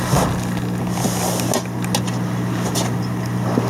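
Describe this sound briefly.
Small plastic drawer unit knocking, clicking and scraping as a cat paws and pushes at it.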